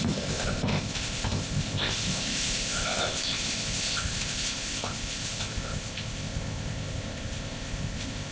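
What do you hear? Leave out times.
Vegetables frying in hot oil in a wok on a gas burner.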